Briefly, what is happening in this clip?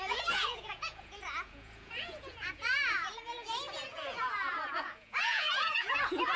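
Children shouting and calling out over one another.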